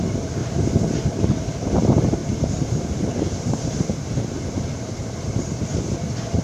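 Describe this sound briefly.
Steam-hauled train running along the track, heard from an open carriage window: steady rolling rumble of the wheels on the rails with irregular clatter, and air rushing past.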